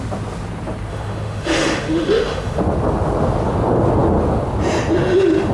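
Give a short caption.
A woman crying: gasping, sobbing breaths with short broken whimpers in three bursts, over a low steady hum.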